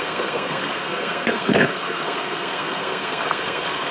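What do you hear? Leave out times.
Steady forest background.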